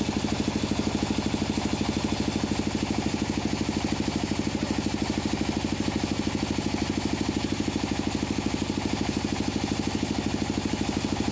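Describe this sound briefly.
Band sawmill running steadily, its motor giving a constant, unbroken drone.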